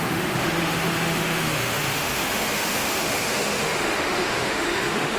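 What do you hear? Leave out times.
Road traffic with buses sounding multi-tone 'telolet' air horns as motorcycles and buses approach and pass.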